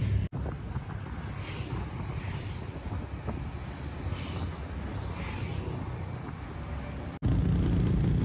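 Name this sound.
motorcycle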